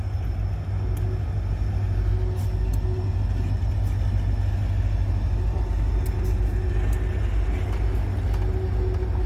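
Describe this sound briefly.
Reading and Northern EMD SD40-2 diesel-electric locomotives running as they roll slowly past close by.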